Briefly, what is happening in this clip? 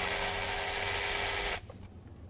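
Power ratchet running steadily, a hiss with a steady hum, as it spins loose an 11 mm clamp on the turbo's charge air elbow.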